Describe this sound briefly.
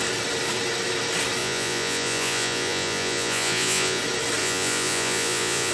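A small metal pick scraping along a groove in wooden furniture in short, irregular strokes.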